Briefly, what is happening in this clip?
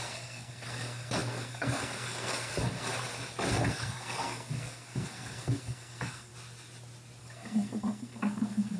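Raw chicken pieces being handled in plastic basins.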